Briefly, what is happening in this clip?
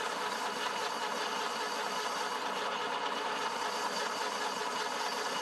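Small metal lathe running steadily with an even motor whine while a phosphor bronze bush is parted off the bar.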